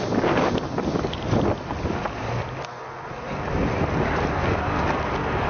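Wind buffeting the microphone of a camera carried by a running person, a steady rushing noise with a brief lull about halfway through.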